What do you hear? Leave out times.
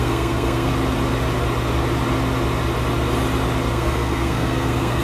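Steady low hum of a ventilation fan, even and unchanging in level.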